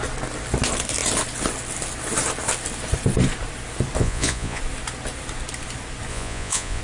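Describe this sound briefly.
Hands handling a cardboard trading-card box: scattered taps, knocks and crinkling.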